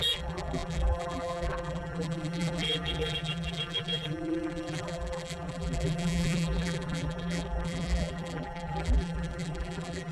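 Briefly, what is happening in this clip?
Busy street traffic with a steady low engine rumble.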